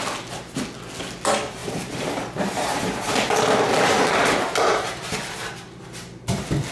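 Styrofoam packing blocks being pulled off a plastic-wrapped appliance and set down: irregular rustling, squeaking and scraping, loudest a little past the middle, with a sharp knock late on.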